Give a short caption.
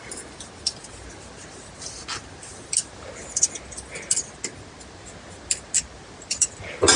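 A hand-cranked coffee mill with a ceramic burr grinding beans.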